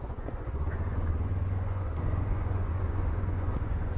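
Honda CL500's parallel-twin engine running with a steady, low engine note at low revs.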